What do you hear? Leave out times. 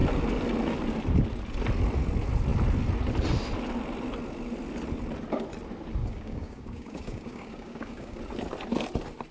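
Mountain bike being ridden along a dirt trail: tyres rolling over the ground, wind buffeting the microphone, and scattered sharp rattles and knocks from the bike over bumps.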